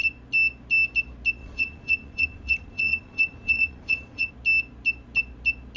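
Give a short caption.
Arduino-driven buzzer beeping Morse code, a run of short dots and longer dashes at one steady high pitch, spelling out text typed into the serial port.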